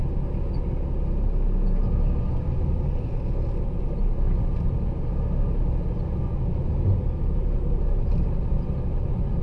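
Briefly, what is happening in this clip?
Truck engine running steadily, heard from inside the cab while the truck maneuvers slowly.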